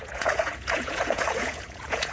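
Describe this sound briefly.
A hooked tench splashing and thrashing at the water's surface as it is played in to the landing net beside the reeds.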